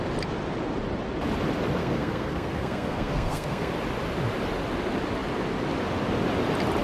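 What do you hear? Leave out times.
Sea waves washing steadily against a rocky shore in a calm sea, with wind noise on the microphone.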